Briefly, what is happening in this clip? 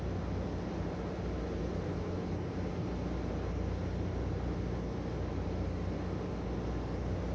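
Oil-well drilling rig running steadily while drilling: a constant low machinery hum with an even rush of noise over it, unchanging throughout.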